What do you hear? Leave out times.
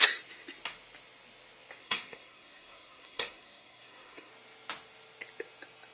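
Scattered light clicks and taps from a person shifting on a floor and pressing their legs apart against a wall during a straddle stretch, about seven in all.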